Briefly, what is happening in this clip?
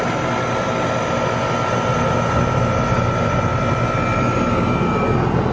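Goodman air conditioner's outdoor condensing unit running steadily, its compressor and condenser fan going while R-22 is being added to an undercharged system.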